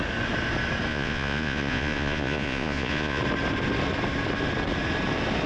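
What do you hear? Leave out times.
Honda Hornet 900 inline-four engine running under way on the road, buried in heavy wind rush over the camera's microphone.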